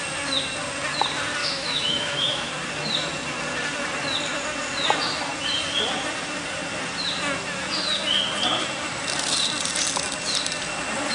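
Forest insects buzzing steadily, with a short falling chirp repeated about twice a second. Near the end there is a brief rattle as dried peppercorns are dropped into a stone mortar.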